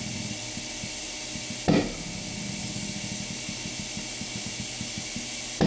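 Two sharp clicks about four seconds apart over a steady low hum, from a hydraulic cylinder rig pulling an aluminium workpiece against steel vise jaws. The pressure is building toward the point where the part starts to let go.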